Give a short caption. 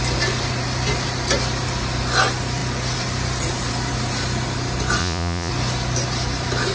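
Liquid-fuel two-burner camp stove burning with a steady low hum.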